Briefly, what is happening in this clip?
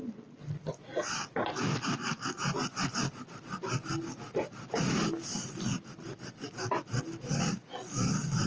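Makeup brush sweeping blush powder over the cheek: a run of short, soft, irregular brushing strokes, heard close on a clip-on microphone.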